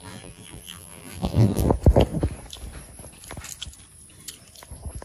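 Close-up eating sounds: fingers mixing rice and pork curry on a metal plate, with chewing and small mouth clicks. A loud low thump comes about one and a half seconds in.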